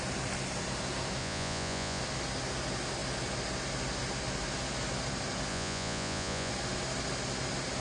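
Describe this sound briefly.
Steady low drone of an idling diesel passenger train standing at the station: a constant hum that holds the same pitch throughout.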